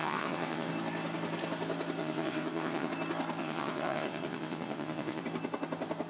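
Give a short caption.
Japan Ground Self-Defense Force UH-1J helicopter flying overhead, its rotor and turbine engine making a steady, continuous sound.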